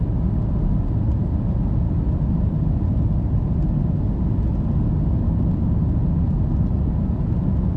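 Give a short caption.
Steady low rumble of a car being driven, with no change in pace.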